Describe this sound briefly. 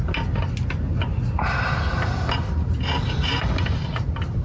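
Scattered light metallic clicks and taps with bursts of rustling as a flexible-shaft magnetic pickup tool is worked up past the crankshaft into a lifter bore, the magnet catching and knocking against the crank throws.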